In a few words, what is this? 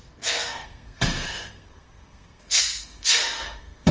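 breathing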